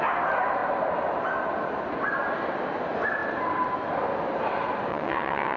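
A dog whining and yipping over and over in short, high, held cries at shifting pitches, over a steady hubbub of crowd chatter.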